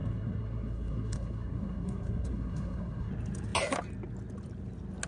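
A steady low hum, with a short sharp clatter about two-thirds of the way in as a fishing rod is set down on shoreline rocks, and a faint click near the end.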